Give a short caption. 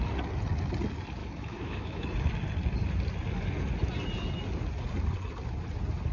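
Engines of a forklift and a pickup truck running as they drive off a ferry over its metal loading ramp.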